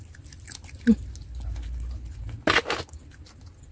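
Small Shih Tzu–Maltese dog chewing dry kibble: scattered short crunches, with one louder crunch just under three seconds in.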